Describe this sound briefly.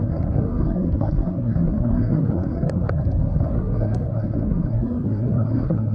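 Steady low rumble of a bicycle ridden over a dirt trail.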